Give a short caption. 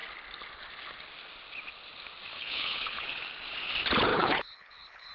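Rushing whitewater of a big river rapid.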